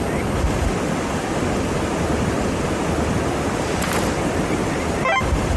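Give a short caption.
Steady rush of a stream.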